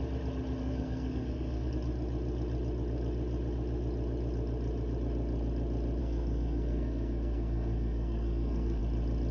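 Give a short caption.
2017 Ford Mustang Shelby GT350's 5.2-litre flat-plane-crank V8 breathing through catless long-tube headers, a 3-inch H-pipe and stock active mufflers. It idles steadily.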